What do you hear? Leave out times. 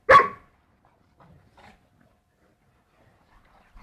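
Sarplaninac and Shar-Pei dogs barking in short, sharp barks during rough play. The barks come in clusters with quiet gaps between them.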